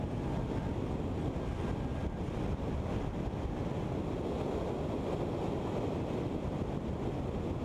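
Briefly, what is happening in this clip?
Subaru BRZ's 2.0-litre flat-four engine running at mid revs while the car laps a race track, under a steady heavy rush of wind and road noise.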